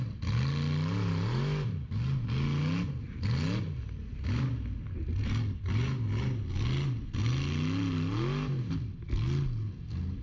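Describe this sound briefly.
Rock bouncer buggy engine revving hard in quick throttle blips.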